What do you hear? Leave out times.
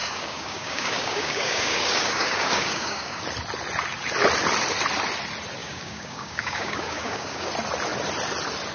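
Small waves washing on the shore.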